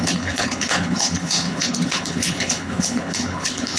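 Deck of tarot or oracle cards being shuffled by hand: a quick, irregular run of light card clicks and flicks, several a second, over a faint steady low hum.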